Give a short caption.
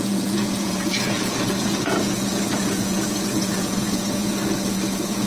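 Tabletop wet grinder running: a steady motor hum with the wet churning of its stone rollers grinding soaked urad dal, broken by a few light clicks.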